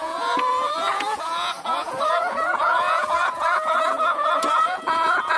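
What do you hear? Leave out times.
A flock of hens clucking and chattering, many calls overlapping without a break, with a few light clicks among them.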